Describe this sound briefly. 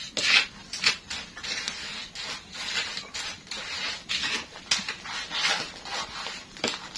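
Spatula scraping and stirring krupuk (crackers) in a frying pan over a wood fire.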